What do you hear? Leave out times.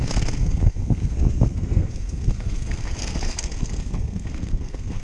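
Canyon Spectral AL 7.0 EX mountain bike descending a dirt trail at speed: heavy wind buffeting on the microphone over the tyres' rolling and a constant clatter of small knocks from the bike rattling over bumps.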